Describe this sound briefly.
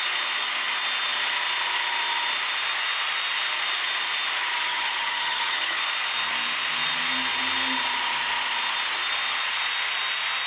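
Milling machine end mill cutting aluminium plate: a steady, high-pitched cutting hiss with a thin whine over the running spindle.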